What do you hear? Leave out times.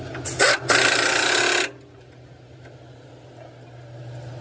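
A steady low mechanical hum from a running engine or motor.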